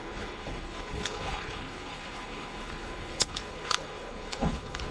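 Jeep Wrangler door clicks and a door thump, followed by a run of short beeps about half a second apart near the end.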